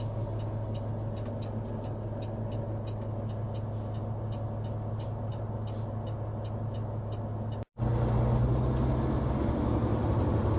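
2011 Peterbilt 389's Caterpillar C15 diesel idling steadily, heard from inside the cab, with a light ticking repeating about two to three times a second. About seven and a half seconds in, after a short break, the engine runs louder and fuller with the truck under way.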